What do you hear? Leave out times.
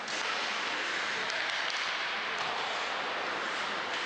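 Ice-rink crowd noise.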